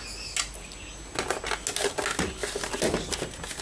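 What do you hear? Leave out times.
Plastic body of an EUROE electric grass trimmer being handled and turned over on a workbench: scattered clicks and knocks of hard plastic.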